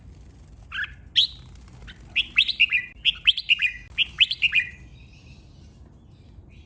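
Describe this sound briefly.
Red-whiskered bulbul singing: about six short, bright phrases, each a quick run of several notes.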